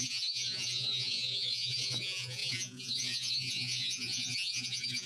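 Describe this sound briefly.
Caged lovebirds chattering and squawking in a dense, shrill, continuous stream over a steady low hum.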